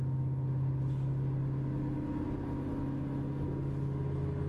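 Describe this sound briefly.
Semi truck's Caterpillar 3408 V8 diesel engine running steadily on the road.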